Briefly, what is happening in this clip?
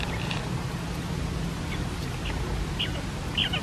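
Japanese (Coturnix) quail peeping.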